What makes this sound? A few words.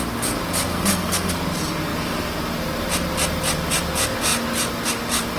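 pastel pencil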